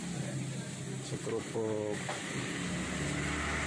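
A brief snatch of a person's voice about one and a half to two seconds in, over a steady low background hum, with a couple of faint clicks.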